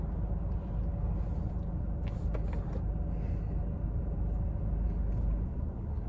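Steady low hum of a car idling, heard from inside the cabin, with a few faint clicks about two seconds in.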